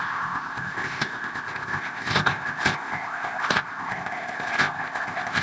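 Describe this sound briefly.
Glass marbles rolling around the plastic funnel bowls of a marble run: a steady rolling sound with frequent clicks as marbles knock together and drop through the tubes.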